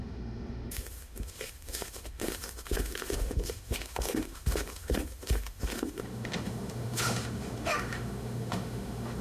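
Thick cake batter being stirred in a metal mixing bowl: a run of irregular clicks and knocks of the utensil against the bowl for about five seconds. After that, a low steady hum with a few soft taps.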